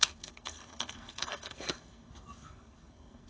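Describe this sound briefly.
Tarot cards being thumbed through and drawn from the deck.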